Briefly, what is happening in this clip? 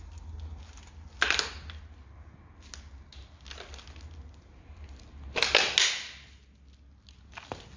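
Footsteps crunching through paper, cardboard and plastic litter, in a few separate crackling crunches.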